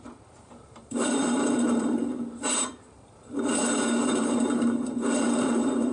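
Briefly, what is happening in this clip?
Steel tube spun by hand on the small roller bearings of a homemade static wheel balancer, making a steady rolling whir with a low hum.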